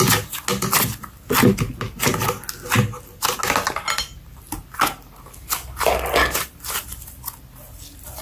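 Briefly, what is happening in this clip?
Slime being stretched, squeezed and pressed by hand, making sticky clicks and crackles. After a couple of sharper snaps.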